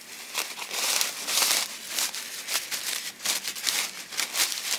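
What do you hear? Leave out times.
Woven plastic sack rustling and crinkling as it is handled, with soil put into it and scooped with a cut-down plastic jug: a string of short rustles and scrapes.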